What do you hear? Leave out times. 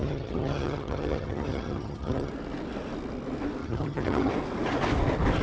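Fat bike's studded tires rolling over a packed-snow trail, a continuous rumble with a steady hum and frequent short knocks and rattles, mixed with wind buffeting the action-camera microphone.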